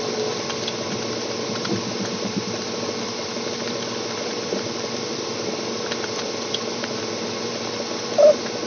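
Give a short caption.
Soft chewing and slurping of pad thai rice noodles eaten with chopsticks, over a faint steady hum. A few short, louder mouth sounds stand out.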